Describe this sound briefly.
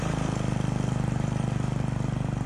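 Small engine of a homemade garden tractor running steadily, its exhaust going through a homemade muffler fitted inside a straight pipe.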